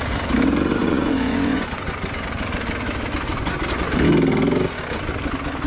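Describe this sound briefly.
Trail motorcycle engine running under way off-road, with repeated short swells of throttle over a steady engine note.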